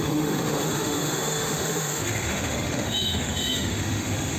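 Road traffic rumbling steadily close by, with two short high-pitched sounds about three seconds in.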